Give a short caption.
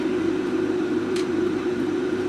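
Steady hum of a small electric motor or fan in the running bench equipment, holding one pitch.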